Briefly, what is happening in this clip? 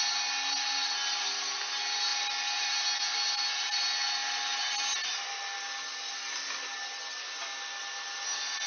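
Kity table saw running with a steady whine, ripping three strips from a 12 mm chipboard board one after another.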